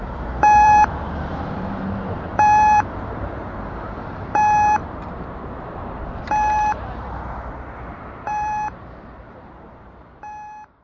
København, Denmark - Red light
Near a big road, a red light indicates to pedestrians they can cross. It's a typical sound of Copenhagen.
14 April 2019, 19:00